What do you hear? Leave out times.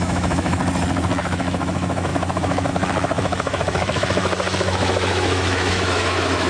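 Light helicopter running.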